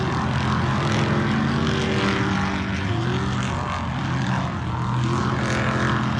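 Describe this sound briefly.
Ultra4 off-road race cars' engines running hard across the course, several at once, their pitch rising and falling as they accelerate and lift off.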